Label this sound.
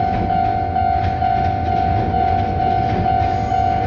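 crossing bell, train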